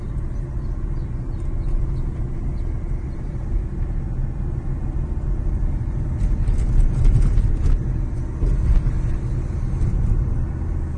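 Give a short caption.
Car driving along a road, heard from inside the cabin: a steady engine and tyre rumble.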